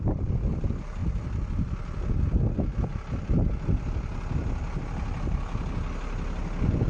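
DAF 45.150 truck's diesel engine idling, heard close to the cab and front wheel, with wind buffeting the microphone.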